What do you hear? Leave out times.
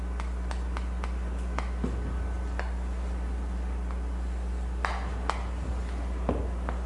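Chalk on a chalkboard.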